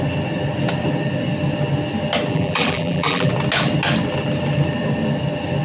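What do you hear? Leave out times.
Sharp clicks and taps of a metal palette knife and spatula on the cake board, turntable or cream bowl while whipped cream is spread on a sponge cake.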